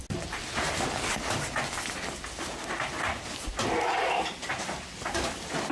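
Heavy rain drumming on a hut's tin roof, a dense patter of small hits heard from inside the hut, with a short muffled sound about four seconds in.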